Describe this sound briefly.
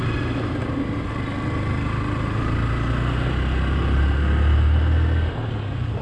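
Motorcycle engine running steadily under way, a low even rumble.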